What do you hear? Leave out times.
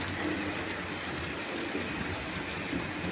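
HO-scale model trains running on a layout: a steady whir of the small electric locomotive motors mixed with the rolling rattle of wheels on the track.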